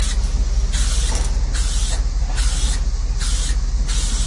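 Aerosol can of automotive spray paint spraying in about six short bursts with brief gaps between them, as the paint goes on in quick passes. A steady low rumble runs underneath.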